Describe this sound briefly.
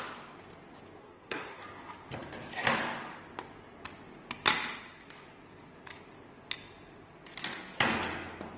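Scattered light clicks and taps of thin laser-cut plywood model parts being handled and pressed out of their sheet, with a few longer scraping bursts.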